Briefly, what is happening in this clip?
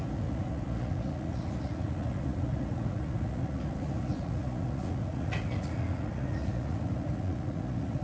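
Steady low rumble in the background.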